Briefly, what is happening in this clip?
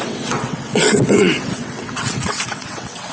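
A person coughing.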